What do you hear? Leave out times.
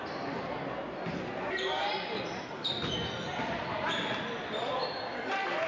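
Gym basketball game: the ball bouncing on the hardwood and voices echoing through the hall.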